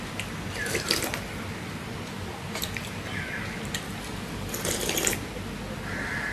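A person slurping runny dal (lentil soup) off the rim of a stainless steel plate: several wet sucking slurps, the longest about half a second in and about four and a half seconds in.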